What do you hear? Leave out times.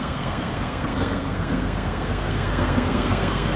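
Steady low rumble of road traffic passing nearby.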